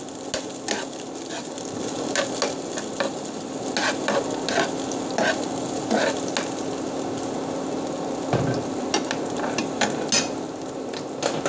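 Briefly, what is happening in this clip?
Garlic and onion sizzling in hot oil in a large pan, sautéed with a metal spatula that scrapes and clinks against the pan in irregular sharp knocks.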